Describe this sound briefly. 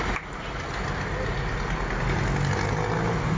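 Steady city street traffic noise.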